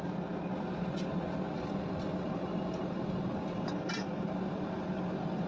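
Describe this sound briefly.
A steady, even mechanical running noise.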